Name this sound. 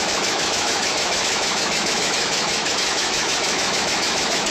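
aircraft engine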